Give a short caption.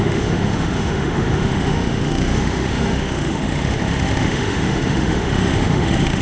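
Several lawn mower engines running together in a steady drone.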